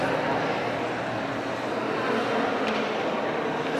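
Steady background murmur of indistinct visitors' voices in a large museum hall.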